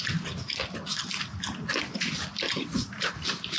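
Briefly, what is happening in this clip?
Close-up chewing and biting.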